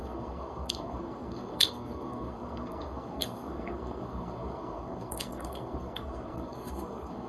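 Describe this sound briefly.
Mouth sounds of eating a red bean ice cream bar: scattered soft lip smacks and wet clicks from licking and biting.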